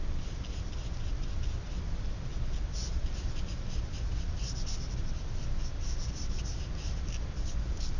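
Watercolor brush stroking and dabbing on paper: many short, light scratchy strokes over a steady low hum.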